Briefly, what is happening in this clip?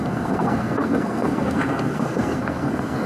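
A vehicle rolling slowly along a gravel drive, heard from inside the cabin: a steady rumble of tyres on loose gravel, with many small crunches and clicks of stones.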